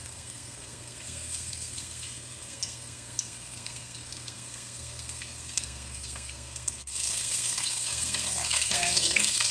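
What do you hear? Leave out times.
Breadcrumb-coated chicken meatballs shallow-frying in oil in a wok, a steady sizzle with fine crackling.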